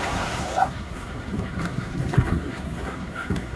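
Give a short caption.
Parmesan being grated on a flat stainless steel hand grater.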